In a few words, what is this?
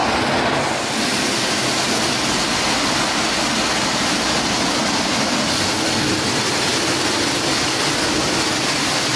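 running water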